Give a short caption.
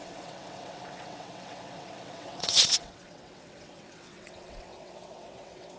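Hot oil bubbling and sizzling inside a closed electric deep fryer as chicken nuggets fry, a steady hiss.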